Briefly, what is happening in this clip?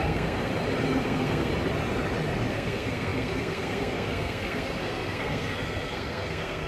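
Freight train of tank wagons rolling past close by: a steady rumble and clatter of wheels on the rails.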